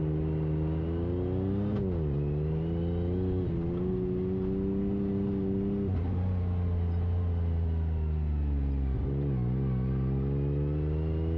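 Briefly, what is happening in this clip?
Yamaha YXZ1000R's three-cylinder engine running under load, its pitch rising and falling with the throttle and dipping sharply a few times.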